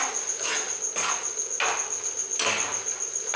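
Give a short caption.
A cricket chirping in a steady, rapidly pulsed high trill.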